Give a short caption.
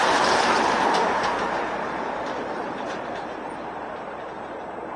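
Jet noise from a low-flying Boeing 747-300's four engines on approach.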